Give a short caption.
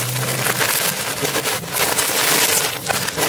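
A large pile of loose EeBoo 1,000-piece jigsaw pieces, thin glossy cardboard, being scooped up and shuffled by hand on a tabletop: a continuous, irregular clatter and rustle of pieces sliding and dropping against one another.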